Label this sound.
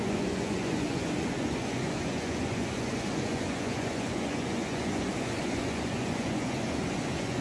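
river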